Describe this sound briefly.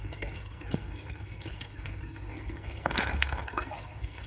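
Saucepan of salted water at the boil bubbling as polenta is poured in and stirred.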